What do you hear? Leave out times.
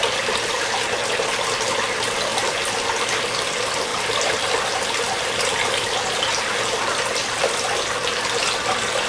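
Small running water trickling steadily, with many tiny splashes.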